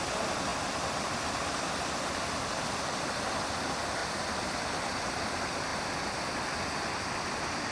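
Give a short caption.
Wide, curtain-like waterfall, about 10 m high and 20 m across, heard close up: a loud, steady rush of falling water.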